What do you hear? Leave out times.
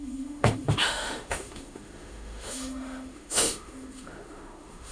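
Close-up eating and drinking sounds.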